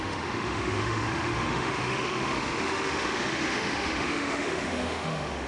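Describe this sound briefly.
Steady city street traffic: cars and a minibus driving past with engine hum and tyre noise on the road, swelling each time a vehicle passes.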